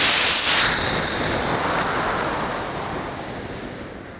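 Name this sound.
model rocket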